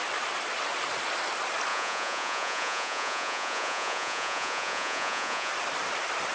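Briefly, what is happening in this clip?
Steady rush of stream water running over a shallow riffle.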